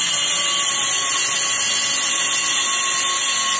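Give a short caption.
A power tool or workshop machine running with a steady, high whine over a hiss.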